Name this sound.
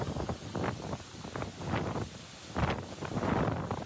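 wind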